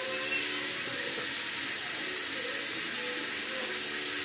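A steady hiss, even throughout, with faint short tones underneath.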